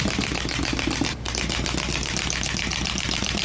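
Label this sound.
toy bunny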